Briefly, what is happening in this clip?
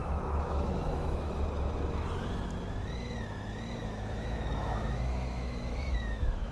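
Triumph Tiger 800 inline-triple motorcycle engine running under way, with wind and road rumble and a high whine that rises and falls several times.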